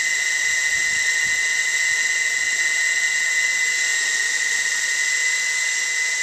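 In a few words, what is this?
drone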